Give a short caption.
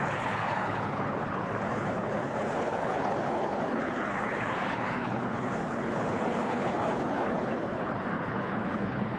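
Rotary snow plow and its pushing diesel locomotives running under load while clearing snow.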